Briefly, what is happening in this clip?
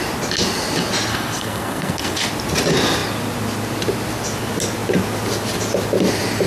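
Small workbench handling sounds as needle-nose pliers and fingers fit crimp spade connectors onto an angle grinder's switch wires: scattered light clicks and taps of metal and plastic.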